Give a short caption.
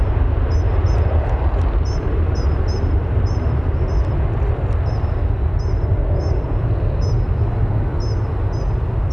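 Ryanair Boeing 737 jet engines at takeoff thrust during the takeoff roll: a steady, heavy low rumble. A bird chirps repeatedly over it.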